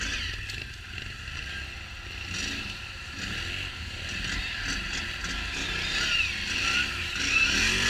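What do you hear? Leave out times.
Can-Am Renegade XMR 1000 ATV's V-twin engine running under way.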